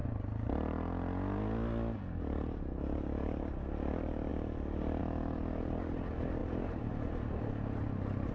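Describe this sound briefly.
Yamaha XT660R's 660 cc single-cylinder four-stroke engine, breathing through an Akrapovič titanium exhaust, running under load on a gravel track.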